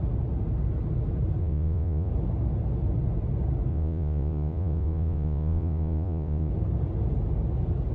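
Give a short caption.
Steady low road rumble of a car cruising at highway speed, heard from inside the cabin.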